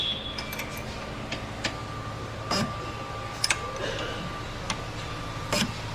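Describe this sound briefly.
Repair-bay background.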